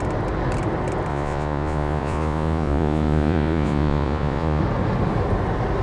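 Steady road noise inside a moving car's cabin at highway speed: the hum of tyres and engine, even throughout.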